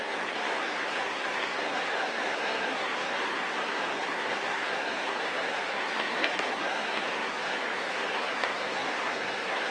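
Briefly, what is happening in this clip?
Steady rain falling, an even hiss of many drops.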